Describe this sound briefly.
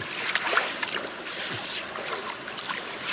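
Wet river gravel and stones being scooped and piled by hand in shallow water: repeated short clatters of stones and splashing water. A thin, steady high-pitched tone runs underneath.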